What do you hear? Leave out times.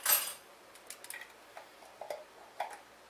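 Light kitchen handling noises from a small glass jar and its lid.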